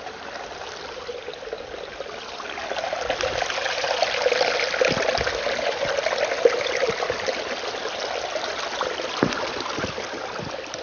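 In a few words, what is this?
creek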